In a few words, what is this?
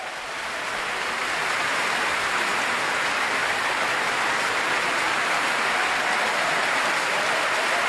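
applause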